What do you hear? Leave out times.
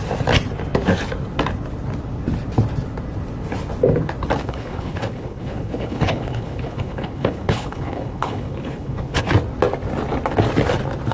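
Hands unpacking a power bank from a cardboard box and plastic tray: scattered clicks, taps and light rustling and scraping of the packaging.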